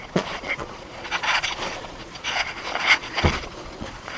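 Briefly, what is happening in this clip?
A man panting hard from exertion in a tight cave passage.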